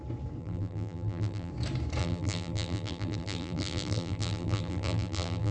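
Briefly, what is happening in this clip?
Hand pepper mill being ground over a frying pan: rapid crackly clicking in two long stretches, over a steady low hum.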